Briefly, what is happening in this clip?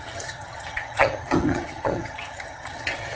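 A wooden spoon stirring a mushroom cream sauce in a frying pan.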